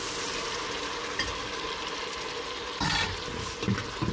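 Freshly added tomato sizzling in hot oil with onion and garlic in a stainless steel pot on a strong burner, stirred with a wooden spoon. A sharp, louder burst comes about three seconds in.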